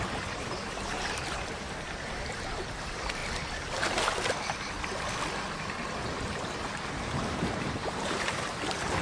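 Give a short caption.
Water washing from a passing container ship's wake.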